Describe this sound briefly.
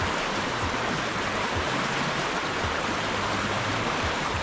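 River rapids: a steady rush of water running fast over rocks.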